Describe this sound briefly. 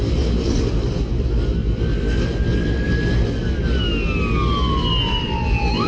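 Wind rushing over a bicycle-mounted camera's microphone while coasting fast downhill, a dense low rumble.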